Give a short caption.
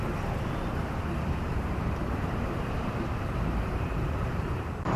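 Road traffic.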